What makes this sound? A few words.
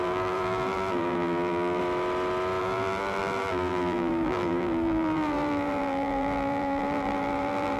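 motorcycle engine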